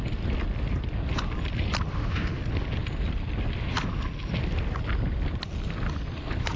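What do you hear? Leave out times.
Mountain bike ridden at speed over a trail: a steady rush of wind buffeting the microphone, with irregular sharp clicks and knocks from the bike rattling over the ground.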